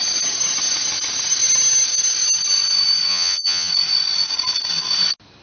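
Closed sliding-wall freight wagons rolling past close by: a loud, steady rushing rumble of wheels with a high-pitched squeal running over it. It cuts off suddenly about four and a half seconds in.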